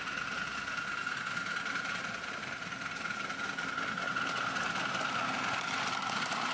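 Miniature steam locomotive hauling a passenger train around a curve, growing louder as it approaches from about four seconds in. A steady high-pitched note runs through it.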